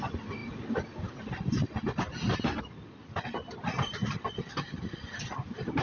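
Wheels of a moving Narmada Express passenger coach clattering over rail joints and points, a steady rumble broken by many irregular sharp knocks and clanks. Heard close up from the open coach doorway.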